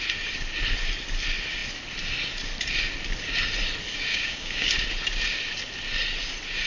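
Mountain bike rolling along a leaf-covered dirt trail: tyre and drivetrain noise with a rhythmic rattle about twice a second over a low rumble.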